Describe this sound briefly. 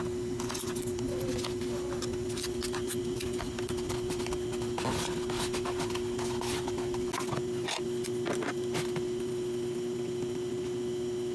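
Packing materials being handled at a table: scattered light taps, clicks and rustles.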